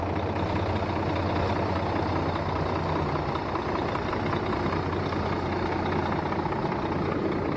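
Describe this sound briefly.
Diesel engine of a Volvo FH truck idling steadily.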